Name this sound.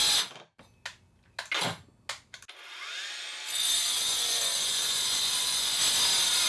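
angle grinder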